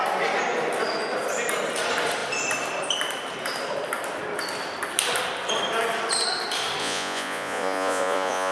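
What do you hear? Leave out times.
Table tennis balls ticking on tables and paddles in several rallies at once, a quick irregular patter of light clicks, over voices talking in the background.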